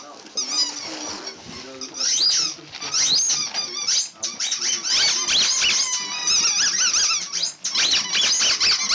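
Dog chewing a squeaky toy, setting off rapid, repeated high-pitched squeaks that come thicker and almost without a break from about halfway in, with a few longer squeaks falling in pitch near the end.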